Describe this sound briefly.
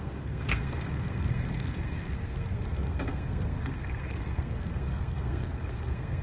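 Outdoor street ambience: a steady low rumble of traffic and air, with scattered sharp clicks and ticks.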